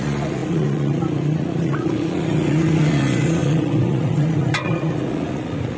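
A motor vehicle engine running close by, its hum swelling to a peak about three seconds in and then easing, as in traffic passing on the road. Two sharp clicks come near the end.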